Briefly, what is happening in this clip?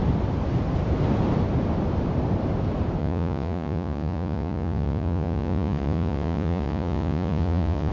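Ocean waves breaking against a rocky shoreline and pouring off the rock ledges in a continuous rush of surf.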